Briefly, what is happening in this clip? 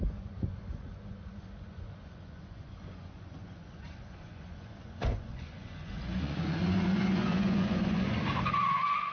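A Ford Ranger pickup's door shuts with a single thud.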